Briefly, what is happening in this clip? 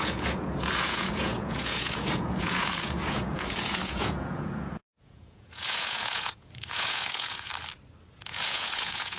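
Slime handled in a run of separate clips.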